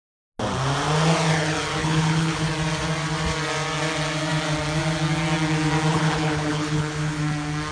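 DJI Inspire 2 quadcopter's rotors spinning up for takeoff, the pitch stepping up about half a second in, then a steady buzzing hum with a hiss of prop wash as it lifts off and climbs. The sound starts and stops abruptly.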